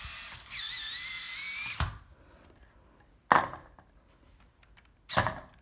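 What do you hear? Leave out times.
A VEX robot's motor-driven four-bar cap lift running in several short bursts, its gear-reduced motors whining with a pitch that rises during each run.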